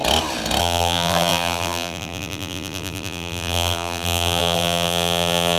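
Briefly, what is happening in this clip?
Gas chainsaw running at full throttle, cutting through a rack of stacked sawmill scrap boards, its engine note dipping each time the chain bogs in the wood.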